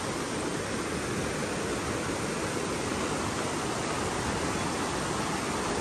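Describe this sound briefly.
Heavy wind-driven rain pouring down steadily, an even, unbroken hiss of rainfall.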